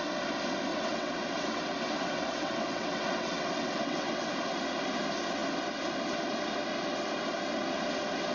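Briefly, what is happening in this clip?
Steady, loud pitched drone of running industrial machinery, like a fan or motor drive.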